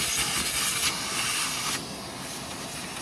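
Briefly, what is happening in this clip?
Vacuum cleaner sucking through a ribbed hose, its nozzle worked over the camshafts of an open cylinder head.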